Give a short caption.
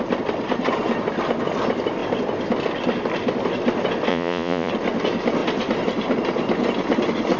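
C2-class 0-8-0 narrow-gauge steam locomotive chuffing as it hauls a freight train, with the wagons' wheels clattering over the rails.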